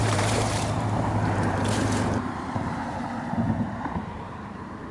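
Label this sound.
boat engine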